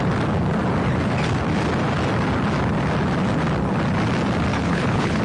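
Steady, loud rush of wind buffeting a phone's microphone on a moving motorcycle, with the drone of motorcycle engines running underneath.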